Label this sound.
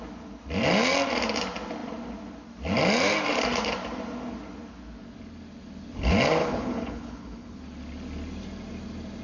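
car exhaust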